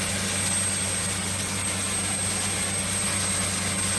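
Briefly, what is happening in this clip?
Truck-mounted DTH water well drilling rig running: the steady drone of its engine and air compressor, with the hiss of compressed air blowing a jet of water and spray up out of the borehole, and a thin high-pitched whistle over it.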